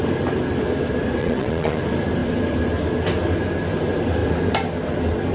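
Steady, loud rumble of sugarcane-processing machinery, with a sharp click repeating about every one and a half seconds.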